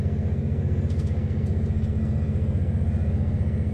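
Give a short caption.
Diesel passenger train heard from inside the carriage as it runs past the station: a loud, steady low engine drone with running noise.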